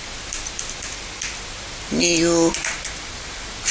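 A handful of scattered computer keyboard keystrokes, single sharp clicks with irregular gaps, as code is typed.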